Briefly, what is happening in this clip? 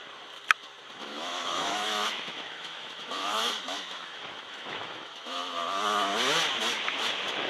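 2009 Husqvarna WR300 two-stroke enduro motorcycle engine under way, revving up and falling back again and again through gear changes on a dirt trail.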